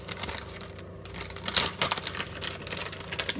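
Plastic bag of shredded cheddar cheese crinkling and crackling as it is handled and opened, in irregular sharp crackles, the loudest about one and a half seconds in.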